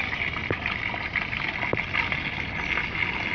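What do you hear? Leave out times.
Onion-peel water pouring from a plastic bucket through a mesh net into a basin: a steady splashing stream with a few sharp clicks.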